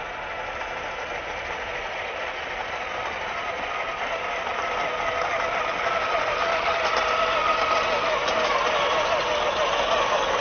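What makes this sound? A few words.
RC car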